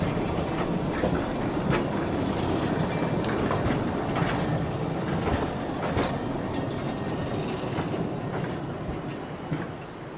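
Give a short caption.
Narrow-gauge steam train.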